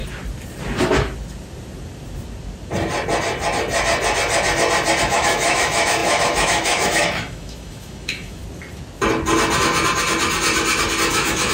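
Pastel pencil scratching across PastelMat paper in rapid short strokes, in two spells of about four seconds with a short pause between.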